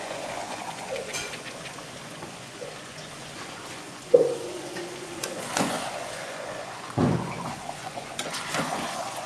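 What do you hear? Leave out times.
Chicken curry frying and sizzling in a kadai over a gas flame, with a utensil clinking, scraping and knocking against the pan several times.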